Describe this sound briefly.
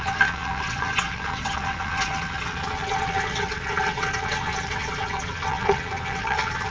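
Aquarium water circulating from a tank filter: a steady trickling, splashing rush with many small plinks of droplets.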